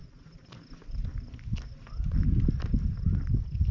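Footsteps on a paved walkway, with a low rumble that builds from about a second in. A faint, steady, high insect trill runs underneath.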